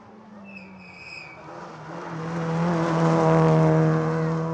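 Rally car engine held at high revs as the car climbs toward and passes close by, growing steadily louder to its loudest about three and a half seconds in.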